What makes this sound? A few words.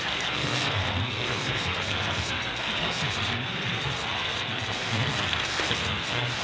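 shortwave radio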